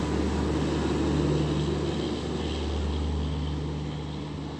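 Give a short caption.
Garib Rath express coaches running past at high speed: a loud rush and rumble of wheels on rail that fades steadily as the train moves away.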